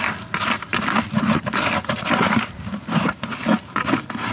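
A hand scraping and kneading damp ground fish-feed meal against the bottom of a plastic bucket, mixing it with a little water into bait: an irregular run of short rustling scrapes.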